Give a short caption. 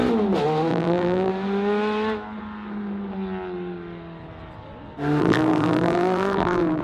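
A BMW M5 accelerating hard away.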